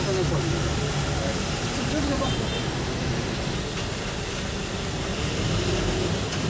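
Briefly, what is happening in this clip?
Inside a coach driving at night: steady engine and road noise with horn toots.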